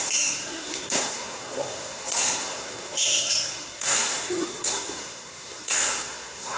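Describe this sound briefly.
Sports shoes stamping and squeaking on a hard indoor court floor during badminton footwork drills.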